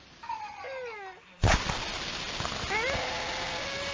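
Cat meowing: a short falling meow about a second in, then a sudden thump, and a longer drawn-out meow near the end over a steady hiss.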